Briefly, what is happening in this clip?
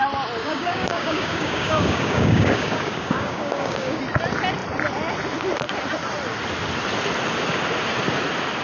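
Outdoor beach ambience: a steady wash of wind and surf noise, with distant voices and scattered sharp clicks at irregular moments.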